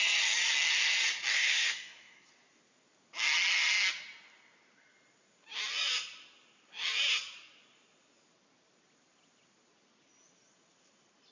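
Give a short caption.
A pair of sulphur-crested cockatoos giving loud, harsh screeches over and over, about a dozen in all.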